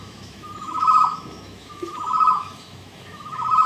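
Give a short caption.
Necklaced partridge calling.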